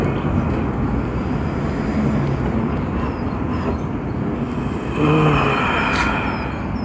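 Steady outdoor city ambience from high above the town: a distant hum of traffic. A little past halfway a brief, louder pitched sound stands out, followed by a faint click.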